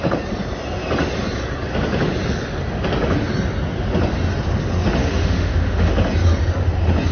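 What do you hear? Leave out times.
BNSF intermodal freight train's double-stack container cars and trailer cars passing at speed. A steady low rumble of steel wheels on rail runs throughout, with repeated clicks as the wheels cross rail joints.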